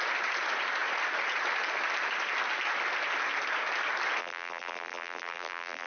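Audience applauding: a dense, steady round of clapping from a seated crowd.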